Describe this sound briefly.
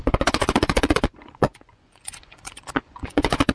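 Metal knocks and clunks as the cast-iron gearbox cover of a riding-mower transmission is lowered and seated on the case.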